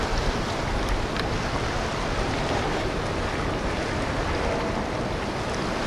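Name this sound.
boat wake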